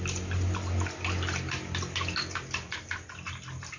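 Chopsticks whisking raw blood in a china bowl: rapid clicks of the sticks against the bowl with liquid sloshing, as the blood is beaten with water for tiết canh.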